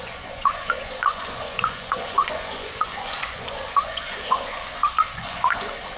Volmerange-les-Mines, France - Into the mine
Into the underground mine, there's often this ambience with soft water flowing from everywhere. We are here in an extremely hard to reach underground mine, called mine Kraemer.